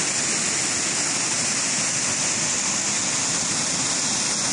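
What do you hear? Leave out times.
Creek running high, rushing over flat rock ledges and spilling down small cascades: a loud, steady rush of water.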